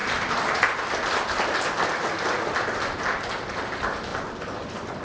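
Audience applauding, a dense patter of many hands clapping that dies down about four seconds in.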